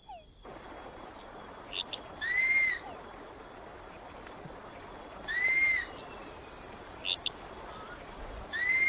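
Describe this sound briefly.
Forest soundscape: assorted bird chirps and falling whistles over a steady, high insect drone.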